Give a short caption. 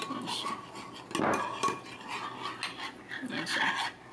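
Metal spoon stirring a marinade in a glass mixing bowl, clinking and scraping against the glass, with a brief ringing note.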